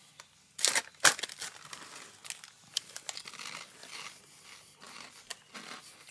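Plastic snack bag of cocoa cereal puffs crinkling and rustling as it is handled and reached into, with a couple of sharper crackles about half a second in, then faint scattered rustles.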